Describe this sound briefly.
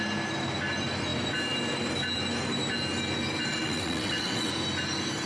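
A MARC diesel-hauled commuter train approaching and passing close by, growing louder as it arrives. Its wheels click rhythmically over the rail joints under a steady high whine.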